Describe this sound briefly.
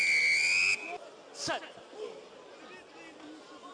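Rugby referee's whistle.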